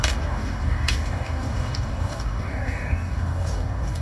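Dog crunching a raw turkey neck, giving a few short sharp cracks of bone over a low steady rumble; a short bird chirp about three seconds in.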